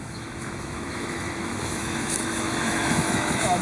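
Low rumble of road traffic, with a steady engine hum that drops away about two and a half seconds in.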